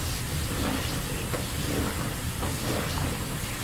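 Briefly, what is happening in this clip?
Tap water running steadily into a kitchen sink while wet dyed silk is swished, lifted and squeezed in it, with small scattered splashes.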